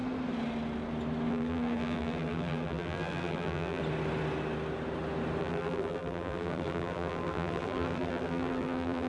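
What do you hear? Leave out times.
John Deere 5820 self-propelled forage harvester running steadily.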